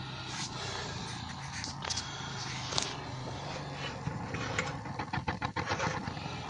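Portable butane-cartridge gas heater burning just after being relit with its choke, a quiet steady hum with scattered small irregular crackles and clicks.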